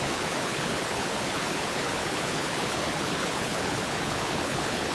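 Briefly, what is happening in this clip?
Small waterfall close to the microphone: a steady, loud rush of falling water.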